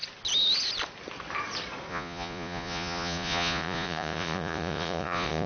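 A short, high-pitched animal cry about half a second in, followed by scattered light knocks and rustles.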